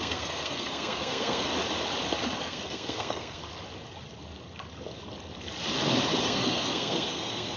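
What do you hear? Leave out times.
A steady wash of rushing water, like a stream or surf, swelling and easing, with a louder surge late on.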